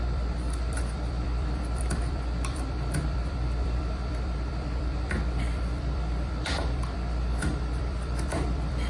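Scattered light clicks and knocks of hand tools and wood being handled during hand-cut dovetail work, irregular and sparse, the loudest a double knock about two thirds of the way through. A steady low hum runs underneath.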